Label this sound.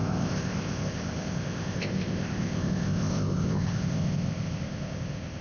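vehicle engine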